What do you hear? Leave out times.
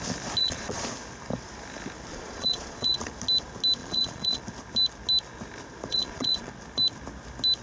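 Handheld iCarsoft i930 scan tool beeping at each key press as its menu is scrolled.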